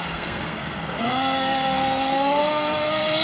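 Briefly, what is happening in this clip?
Vrx-1N nitro RC truggy's small two-stroke glow engine running at high revs as the truggy drives, a high, buzzing whine.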